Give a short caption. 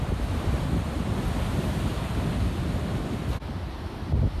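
Storm waves breaking and washing on the shore, with wind buffeting the microphone.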